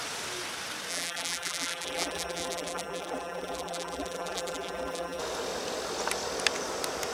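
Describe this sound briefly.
BNSF diesel freight locomotives approaching at a distance: a steady engine rumble under a haze of wind noise.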